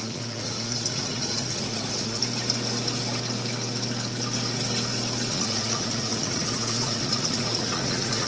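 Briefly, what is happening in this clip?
Water trickling and splashing through a reef aquarium sump and refugium, over a steady low hum from the sump's pumps.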